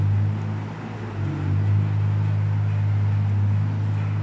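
A steady low machine hum, like a motor or fan running in a workshop, dipping briefly about a second in.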